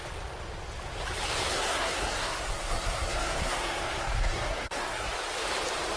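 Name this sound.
ocean waves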